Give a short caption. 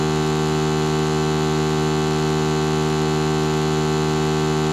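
Steady electrical mains hum, a buzzy drone with many overtones that does not change.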